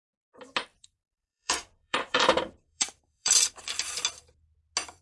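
Split bamboo cane strips knocking and clattering against each other and the wooden workbench as they are handled and sorted: a string of sharp knocks, with two longer rattles in the middle.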